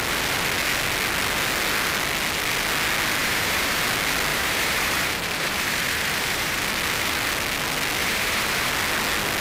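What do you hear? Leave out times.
Suzuki TL1000S's V-twin engine running hard at track speed, its pitch rising and falling, under heavy wind rush on the side-mounted camera.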